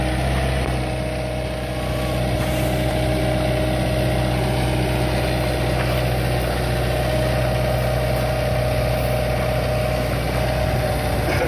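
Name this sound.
excavator engine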